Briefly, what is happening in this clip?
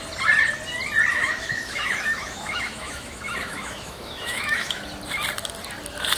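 Many wild birds calling and singing at once: a dense, overlapping mix of short chirps and whistled notes.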